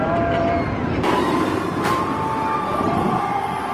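Riders screaming on a steel roller coaster, several voices wailing at once over the rumble of the train. The sound changes abruptly about a second in.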